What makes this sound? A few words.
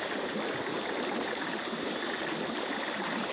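frogs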